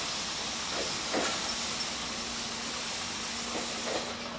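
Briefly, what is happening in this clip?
Passenger coaches of a departing steam train rolling slowly past, with scattered sharp clicks and clanks from wheels over rail joints under a steady low hum.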